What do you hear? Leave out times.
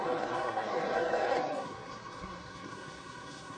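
Train running over a steel truss bridge, its wheels rumbling on the rails.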